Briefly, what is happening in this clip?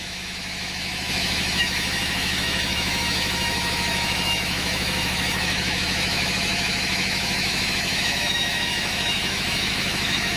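Sawmill machinery running steadily.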